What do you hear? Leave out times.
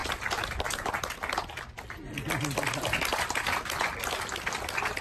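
Crowd applauding.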